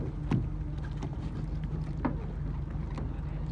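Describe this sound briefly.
Motorboat engine idling steadily with a low hum, with a few sharp knocks scattered through.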